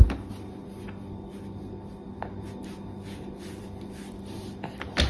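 A mostly quiet room with a short soft knock just after the start and a few faint ticks, then a burst of scraping and rubbing near the end, as a metal spoon is worked through a bowl of porridge while feeding a baby.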